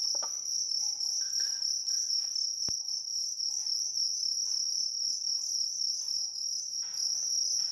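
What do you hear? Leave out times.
Crickets singing.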